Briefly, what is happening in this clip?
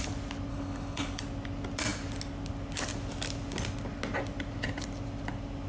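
Scissors snipping through a toy's packaging wrapper: a string of sharp, irregularly spaced cuts.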